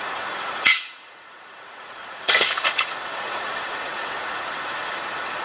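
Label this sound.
knock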